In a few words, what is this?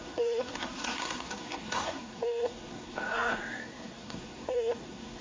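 patient monitor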